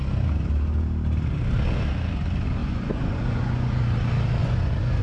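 Small ATV (quad bike) engine running at low speed, a steady low drone whose pitch rises a little partway through as the throttle opens.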